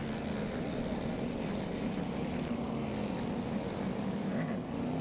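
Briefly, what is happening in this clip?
Motorcycle engines in a slow-moving convoy, heard from one of the bikes.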